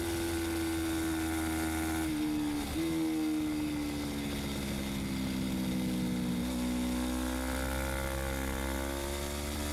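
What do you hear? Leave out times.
Engine of a 300-class racing motorcycle held high in the revs on track.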